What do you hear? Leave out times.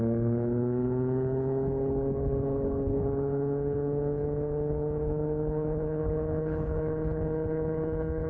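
Yamaha MT-09 three-cylinder engine through a Yoshimura R55 slip-on exhaust, revs rising and falling with throttle and gear changes while riding.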